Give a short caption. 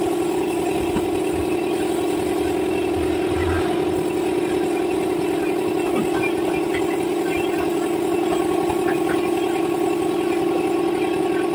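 A steady machine hum, a motor running without change, with a strong mid-pitched tone and a few faint light ticks over it.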